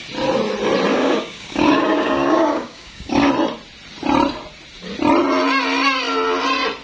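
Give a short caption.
Pigs squealing in a series of loud, wavering bursts separated by short gaps.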